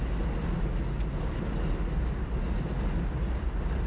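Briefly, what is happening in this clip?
Wind buffeting the microphone, a steady low rumble.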